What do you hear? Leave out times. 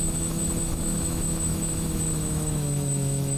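TBS Discovery quadcopter's brushless motors and propellers whining steadily.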